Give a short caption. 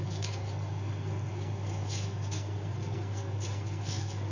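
A steady low hum, with faint irregular clicks and scrapes of a small knife peeling small red onions by hand.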